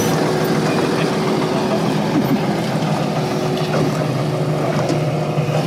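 Small narrow-gauge diesel locomotive's engine running steadily at low revs, a low even hum.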